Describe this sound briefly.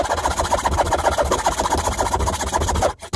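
Narrow hand saw rasping through a beech plane body, cutting the mouth opening out through a row of drilled holes.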